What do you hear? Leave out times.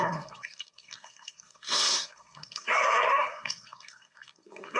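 An animal calling repeatedly.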